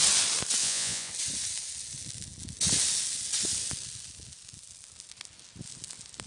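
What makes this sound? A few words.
sizzling griddle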